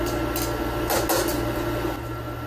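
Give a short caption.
Pot of water with soba noodles at a rolling boil, bubbling steadily, while metal tongs stir in a stainless steel pot.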